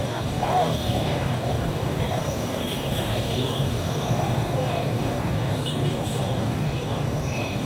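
Busy street noise: a steady low rumble of passing traffic, with several people talking at once, a voice clearest about half a second in.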